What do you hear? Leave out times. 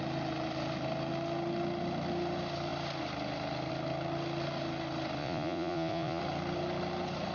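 Billy Goat DL1801VE truck-mounted debris loader running steadily. Its 18 hp engine drones under a rushing of air and leaves being sucked up the intake hose, with a whine whose pitch wavers slightly.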